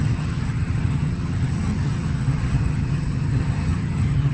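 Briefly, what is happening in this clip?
Single-engine turbine DHC-3 Otter floatplane in flight, its engine and propeller making a steady low drone heard from inside the cabin.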